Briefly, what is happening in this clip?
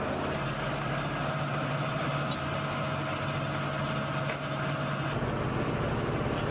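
An Agronic MR820 round baler-wrapper and its Fendt Farmer 311 tractor running, a steady mechanical clatter over the engine, while baling chopped corn silage.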